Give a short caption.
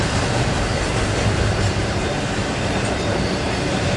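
Double-stack intermodal freight cars rolling past: a steady rumble and clatter of steel wheels on the rails, with a few brief high wheel squeals scattered through it.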